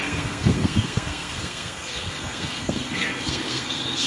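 Outdoor ambience of birds calling, with short chirps coming in from about three seconds in. Low thumps on the microphone in the first second are the loudest sounds.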